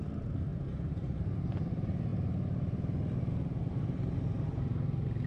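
Motorcycle running steadily on the road, with continuous low engine and road noise.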